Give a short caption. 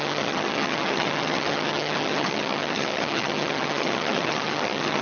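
Heavy rain falling on rainforest foliage, a dense patter.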